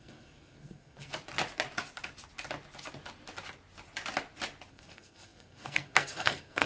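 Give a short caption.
A deck of oracle cards being shuffled by hand.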